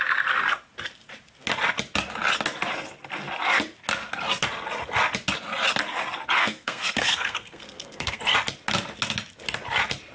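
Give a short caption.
Fingerboard wheels rolling across a wooden tabletop, with many sharp clacks as the small deck is popped, lands and knocks against a wooden box obstacle with a metal-edged ledge, and bouts of scraping along the ledge.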